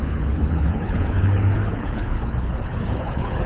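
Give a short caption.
Traffic on a wet city street.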